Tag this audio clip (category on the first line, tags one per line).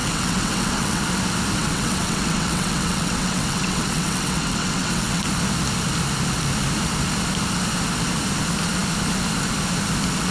Soundscapes > Nature
alice-holt-forest
nature
meadow
soundscape
phenological-recording
field-recording
natural-soundscape
raspberry-pi